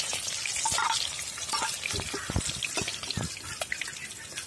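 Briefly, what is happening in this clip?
Climbing perch frying in mustard oil in an iron kadai.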